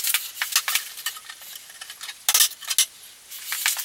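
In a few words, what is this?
wooden boards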